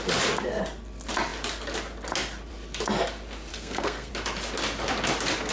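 Chef's knife chopping an onion on a wooden cutting board: a run of sharp knocks of the blade on the board, several a second, with short pauses between runs.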